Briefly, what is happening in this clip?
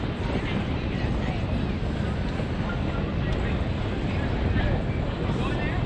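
Steady low wind rumble on an outdoor microphone, with faint distant voices throughout.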